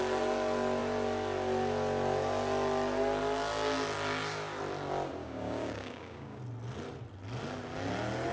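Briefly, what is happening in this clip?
Car engine held at high revs while the car spins its tyres in loose dirt.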